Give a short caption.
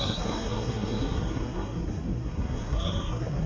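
Steady wind rushing over the onboard microphone of a Phase 6 radio-controlled slope glider in flight. A faint high whistle comes and goes, rising and falling in pitch.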